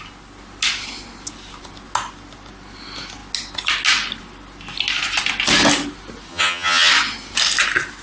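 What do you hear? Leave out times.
Plastic packaging crinkling and rustling in irregular bursts as it is peeled off a new LED work light and its USB cable.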